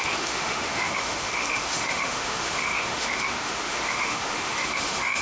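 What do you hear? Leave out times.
Frogs calling.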